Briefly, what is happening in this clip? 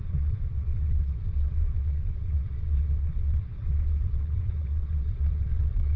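Steady low rumble inside a moving car's cabin: engine and road noise while driving.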